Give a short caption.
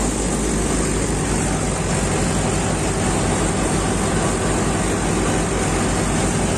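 Mahindra 585 DI tractor's diesel engine running steadily under load at about 1400 to 1500 rpm, powering a belt-driven groundnut thresher whose drum and belts run with it.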